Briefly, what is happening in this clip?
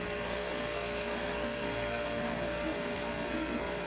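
Steady electrical hum and hiss: a low mains hum under a constant noise with a few faint steady tones, and no other events.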